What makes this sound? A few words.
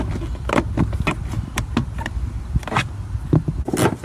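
hand tools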